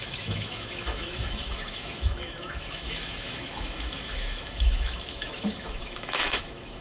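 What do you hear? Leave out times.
Soft handling sounds from carving and pressing a block of clay on a banding wheel: faint scraping and a few small knocks.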